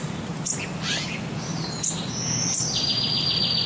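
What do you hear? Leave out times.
Birds chirping.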